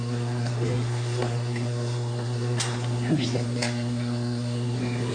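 Steady low electrical hum with a ladder of overtones, with a few faint clicks and scuffs over it.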